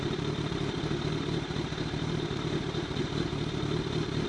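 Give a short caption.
Suzuki Hayabusa's inline-four engine idling steadily.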